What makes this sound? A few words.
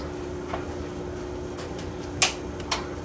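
phone handling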